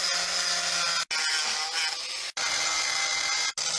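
Angle grinder cutting into a metal safe's hinge: a steady, loud grinding whine of the disc on steel. The sound cuts out abruptly three times.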